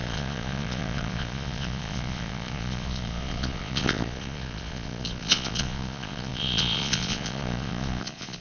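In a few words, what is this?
metal parts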